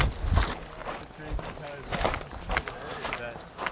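Footsteps of a hiker walking on a rocky dirt trail, irregular steps about twice a second.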